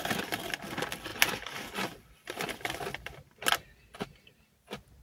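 Foil snack-chip bag crinkling quietly as a hand rummages inside it for a chip, a dense crackle for about two seconds, then a few scattered faint crackles.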